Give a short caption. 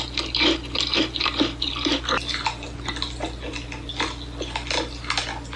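Mukbang ASMR eating sounds.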